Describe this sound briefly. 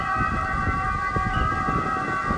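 Ambulance sirens sounding continuously, more than one at once, their two-tone high-low notes stepping back and forth.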